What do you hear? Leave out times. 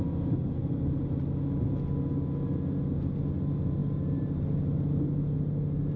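Running noise inside a diesel local train: the engine's steady drone with the rumble of wheels on rail.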